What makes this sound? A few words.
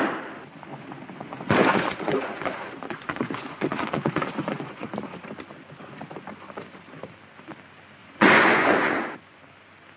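horses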